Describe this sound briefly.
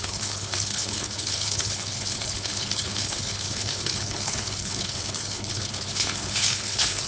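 Cooked rice frying in the hot lamb kofta fat left in the pan.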